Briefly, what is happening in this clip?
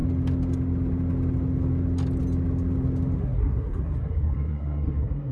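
Car engine and tyre noise heard from inside the cabin while climbing a mountain highway.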